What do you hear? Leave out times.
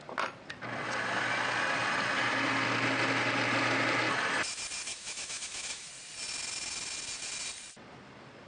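Benchtop mill-drill motor starting up and an end mill cutting into a metal rod held in a vise. After a pause with a few sharp clicks.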